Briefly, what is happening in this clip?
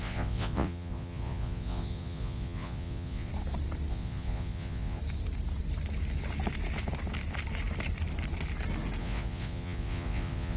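Newborn rabbit kits squirming and scrabbling against their mother and the plastic mat as they nurse, with faint irregular clicks and rustling.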